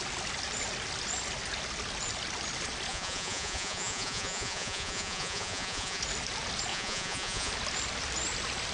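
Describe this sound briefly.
Shallow stream running over stones, a steady rush of water, with faint short high-pitched chirps now and then above it.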